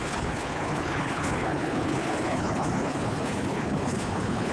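Steady, even outdoor background noise with no distinct event.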